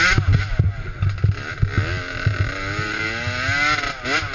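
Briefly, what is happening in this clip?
Engine of a 65cc youth dirt bike, heard from a camera mounted on the bike, repeatedly revving up and dropping back as it is ridden hard over rough trail.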